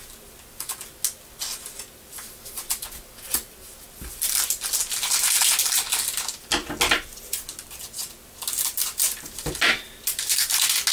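Plastic wrapper of a trading-card pack being torn open and crinkled, in two spells of crackling, with a sharp snap about nine and a half seconds in.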